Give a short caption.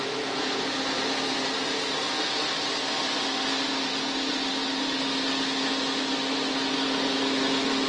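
Plastic granules-making line (Swaraj SX-GR250) running: its electric drives and belt-driven strand pelletizer make a steady machine hum under an even whirring hiss.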